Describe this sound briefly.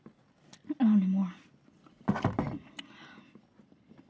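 A person biting into and chewing a crisp red apple close to the microphone: irregular crunches with wet chewing between them.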